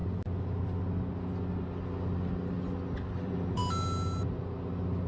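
Fishing boat's machinery running with a steady low hum, with a brief high tone about three and a half seconds in.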